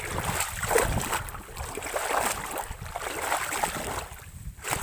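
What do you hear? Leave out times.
Shallow muddy pond water sloshing and splashing as a person wades and stirs it, with wind rumbling on the microphone.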